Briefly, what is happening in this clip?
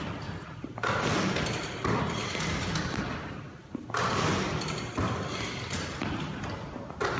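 Basketball shooting practice with a rebounding machine.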